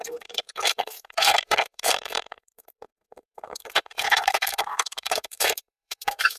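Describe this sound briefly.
Hand socket ratchet clicking in quick runs while turning bolts on a portable generator, with metal tools clinking. Two louder metal clanks.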